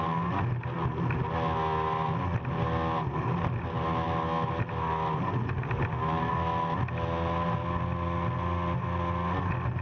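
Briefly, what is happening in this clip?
Racing powerboat's engine running hard, heard from on board with wind and rushing water.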